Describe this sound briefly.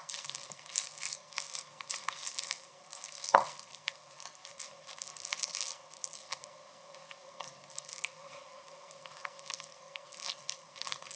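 Silicone spatula mashing baked sweet potato against a glass bowl and folding it into cream cheese: a steady run of short, irregular scrapes and soft crackles.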